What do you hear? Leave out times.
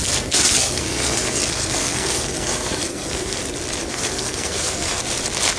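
Thin black plastic garbage bag, made into a tarp, crinkling and rustling as it is wadded and squeezed into a small bundle by hand.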